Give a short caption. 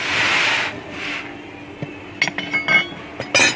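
Red-hot steel knife blade hissing briefly as it is quenched in water.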